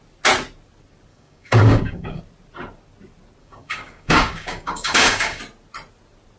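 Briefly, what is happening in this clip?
Kitchen sounds of dinner being prepared: about eight separate knocks and clacks of cupboard doors and things being handled.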